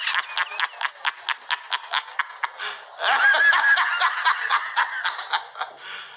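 A man's loud, hearty laughter from a film clip, tinny with no bass. It comes in rapid bursts about five a second, breaks into a long drawn-out laugh about two and a half seconds in, and tails off in fainter bursts near the end.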